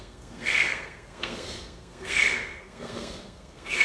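A man breathing hard in rhythm with cable grapple squat repetitions: a strong, sharp breath about every one and a half seconds, with a weaker breath between each.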